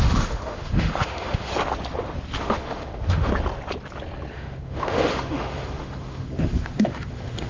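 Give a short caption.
Water lapping and sloshing against shore rocks, with scattered knocks and the handling of a spinning rod and reel being cranked.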